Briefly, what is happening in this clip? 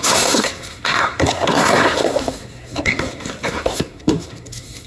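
Cardboard box and paper packaging rustling and scraping as hands pull a power adapter and cord out of the box.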